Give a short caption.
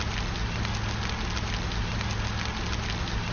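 Steady rain.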